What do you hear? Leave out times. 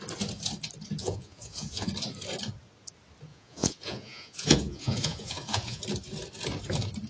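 Prairie dog's claws clicking and scratching on a metal mesh ramp as it climbs, with rustling in loose litter bedding: an irregular run of light clicks.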